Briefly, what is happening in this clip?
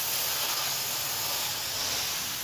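Carpet-cleaning extraction wand hissing steadily as it sprays and vacuums water through greasy carpet.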